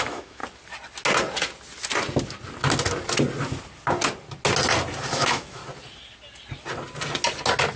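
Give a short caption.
Hard plastic knocks and clatter as an Arrma Outcast 6S rolling chassis with its A-arms is picked up, turned over and set back down on a workbench.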